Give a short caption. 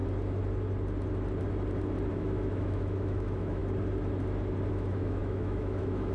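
Light aircraft's engine and propeller droning steadily, heard from inside the cockpit.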